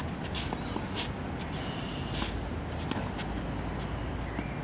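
Tennis rally: a tennis ball struck by a racket gives one sharp pock about three seconds in, with fainter ball taps and court footsteps earlier, over steady outdoor background noise.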